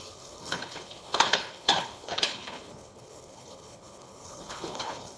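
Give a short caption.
Aluminium pot of corn soup simmering on a gas burner under freshly added malunggay leaves.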